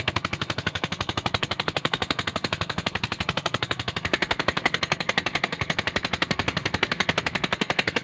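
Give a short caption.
Single-cylinder diesel engine of a tubewell pump running with a fast, steady exhaust beat, and water gushing from the outlet pipe into the brick tank.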